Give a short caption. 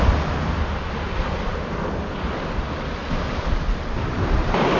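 Ocean waves breaking on a beach.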